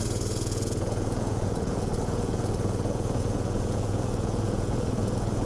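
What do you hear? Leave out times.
Mini bike's small engine running steadily under throttle as it is ridden, a continuous drone.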